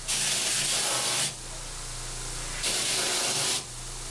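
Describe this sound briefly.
Electric bench grinder running with a steady motor hum.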